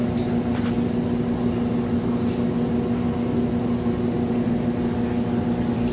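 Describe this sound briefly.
Steady hum and whir of running reef-aquarium equipment such as the pumps, unchanging throughout.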